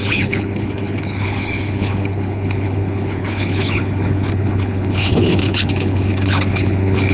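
Boat engine idling with a steady low hum, with a brief louder sound about five seconds in.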